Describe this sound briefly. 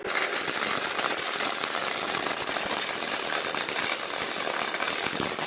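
CO2 semi-automatic (MAG) welding arc crackling steadily as the wire feeds into the weld pool on thick steel plate.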